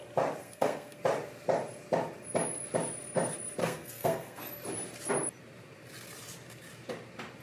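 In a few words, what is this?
knocking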